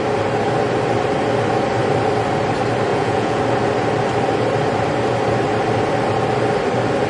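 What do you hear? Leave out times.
A loud, steady mechanical hum, like a running fan.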